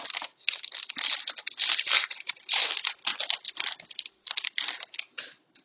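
A 2014 Topps Valor football card pack wrapper crinkling and tearing as it is opened by hand, a long run of crackles that thins out about five and a half seconds in.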